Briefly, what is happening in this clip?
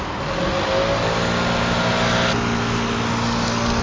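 Engine running hard at high revs.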